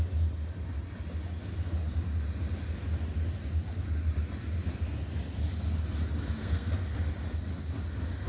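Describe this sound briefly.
Covered hopper cars of a freight train rolling past close by: a steady, loud low rumble of steel wheels on the rails.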